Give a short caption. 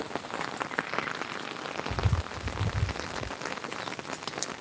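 Steady rain falling.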